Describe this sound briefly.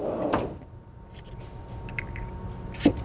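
Metal tool chest drawers.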